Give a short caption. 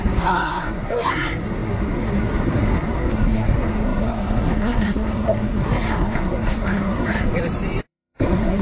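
Steady road and engine noise heard inside a car cruising at highway speed.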